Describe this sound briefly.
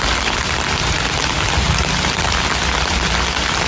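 Steady rushing noise of rain and a flooded creek's fast brown water, with an uneven low rumble underneath.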